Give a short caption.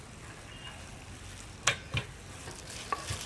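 Kitchen knife slicing peeled mangoes on a plastic cutting board.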